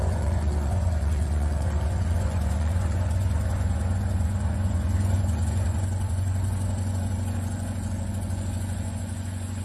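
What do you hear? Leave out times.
North American Harvard's Pratt & Whitney Wasp radial engine idling on the ground with a deep, steady note.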